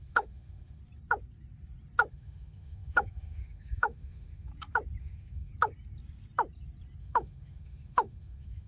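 Watercock call: a short falling note repeated evenly about eleven times, a little more than once a second, over a low steady rumble.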